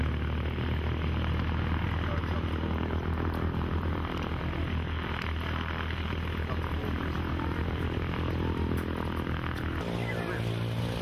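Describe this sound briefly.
Edge 540 aerobatic plane's propeller engine passing low and close.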